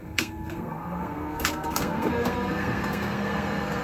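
Small electric fan on a homemade styrofoam-box air cooler speeding up after a few clicks at its controls. Its motor hum rises in pitch over about two seconds, then settles into a steady whine.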